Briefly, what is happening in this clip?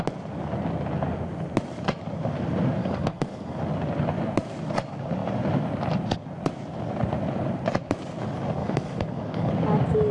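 Aerial firework shells bursting in a display, with dozens of sharp bangs at irregular intervals, often several in quick succession. Voices can be heard in the background.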